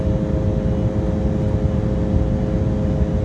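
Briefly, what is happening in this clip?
Cabin noise inside an Embraer 175LR climbing after takeoff: the steady rush and rumble of the airliner with a constant hum from its GE CF34 turbofan engines running through it.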